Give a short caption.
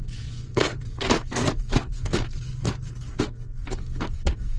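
Cardboard jigsaw puzzle pieces being pulled apart and scraped over a tabletop, clicking and rattling, with louder clattering spells as a heap of loose pieces is gathered up, under a steady low hum.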